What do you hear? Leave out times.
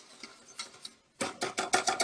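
Wire whisk clicking against the side of a stainless steel pot while stirring a thick roux of butter and flour as it cooks.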